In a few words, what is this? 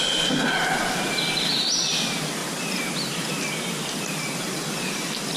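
fish splash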